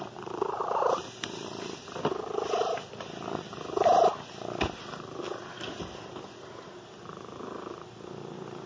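Domestic cat purring close to the microphone, a soft rise and fall with its breathing. One sharp click comes just past halfway.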